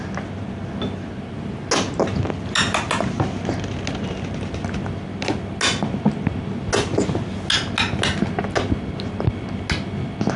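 Baby eating puree from a plastic spoon: irregular, sharp wet clicks and smacks, about fifteen in small clusters with pauses between.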